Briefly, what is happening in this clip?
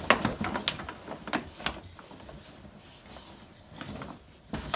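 Bulldog nosing into a paper gift bag of balloons.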